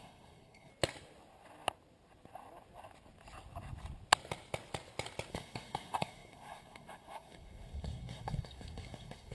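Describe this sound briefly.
Footsteps of a paintball player moving and running over grass, broken by scattered single sharp cracks, likely paintball markers firing, and low rumbling swells now and then.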